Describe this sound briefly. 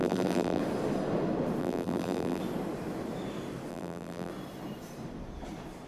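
Older MBTA Orange Line subway train pulling into an underground station, its wheels squealing on the rails.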